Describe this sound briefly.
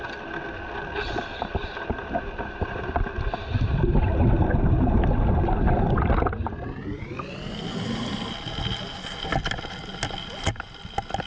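Underwater sound of a scuba diver breathing.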